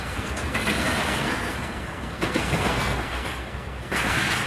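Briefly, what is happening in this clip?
Double-stack intermodal freight train rolling past.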